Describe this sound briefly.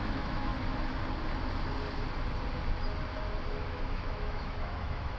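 Steady rumbling noise of a city at night, like distant traffic, heard through a phone's microphone.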